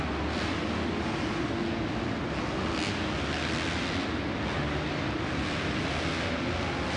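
Several motocross dirt bikes racing, their engines running together as a loud, steady mass of engine noise inside an enclosed arena.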